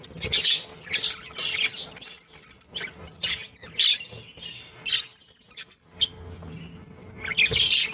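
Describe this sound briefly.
Budgerigars chirping and chattering in short, high bursts with pauses between them.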